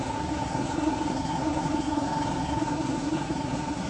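Clarke electric air compressor running, a loud, steady machine drone with an even hum as it pumps air into its tank.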